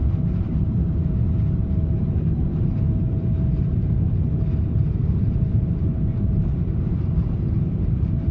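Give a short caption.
Boeing 777-300ER's GE90 turbofan engines at takeoff thrust, heard from inside the cabin: a loud, steady low rumble with a constant hum over it, through the takeoff run and lift-off.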